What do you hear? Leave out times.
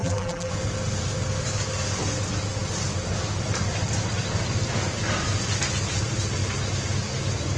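Street traffic noise.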